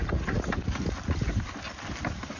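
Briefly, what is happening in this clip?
Hoofbeats of a horse pulling a two-wheeled driving cart across a field: a run of irregular thuds and clicks.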